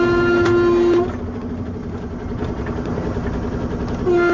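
Truck horn sounding twice: a steady single-pitched blast of about a second and a half, then a shorter one near the end, over the low running of the truck's engine as it pulls away.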